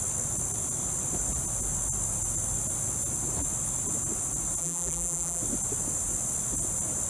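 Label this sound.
cricket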